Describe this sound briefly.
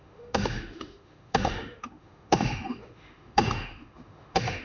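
Hammer tapping a socket-type driver down into the bore of a Toyota Land Cruiser power steering housing.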